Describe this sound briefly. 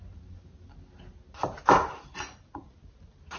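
Chef's knife slicing peppers and carrot into strips on a wooden cutting board: separate, irregular knife strokes knocking on the board.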